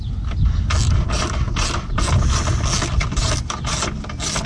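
Hand ratchet wrench clicking in quick short runs on a headlight mounting bolt, starting about a second in.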